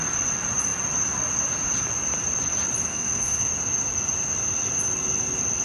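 Crickets chirping in a steady, continuous high-pitched trill, over a low background hiss.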